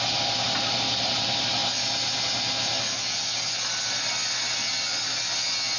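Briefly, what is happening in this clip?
Table saw running and cutting 5/8-inch scrap plywood into strips: a steady motor hum under the hiss of the blade going through the wood.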